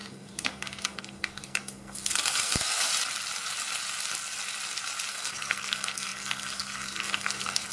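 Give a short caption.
Spices tempering in hot oil in a small pan over a gas flame: a steady run of sharp crackles and pops.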